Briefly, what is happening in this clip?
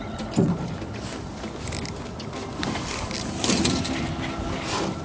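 Small electric trolling motor on a jon boat running with a steady whine.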